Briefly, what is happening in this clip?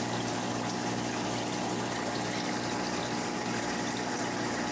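Aquarium pump running with a steady electric hum and an even hiss of air or water.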